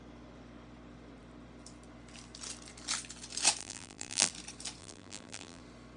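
Foil trading-card pack wrapper crinkling and being torn open by hand, with a few sharp rips and crackles in the middle.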